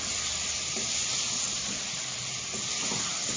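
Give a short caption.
Mutton, onions and raw mango sizzling in hot oil in a metal pot, a steady hiss, with a wooden spoon stirring through the food.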